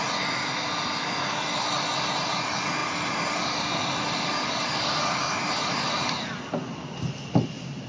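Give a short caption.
Hand rubbing and pressing on a vinyl dashboard pad.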